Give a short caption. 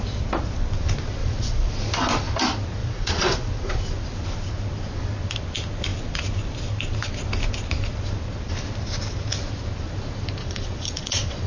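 Small metal clicks and scrapes as the parts of a metal TV coax plug are fitted and clamped onto coax cable by hand.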